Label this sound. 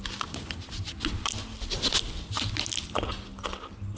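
microphone handling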